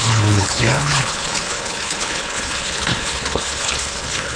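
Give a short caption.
Ham frying in a cooking pot: a steady sizzle with a few sharp pops.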